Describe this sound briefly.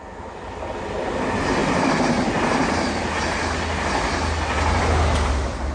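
Locomotive-hauled passenger train passing at speed.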